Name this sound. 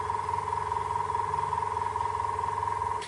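air compressor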